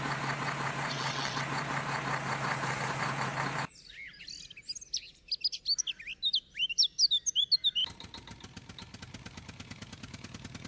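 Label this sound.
engine and birds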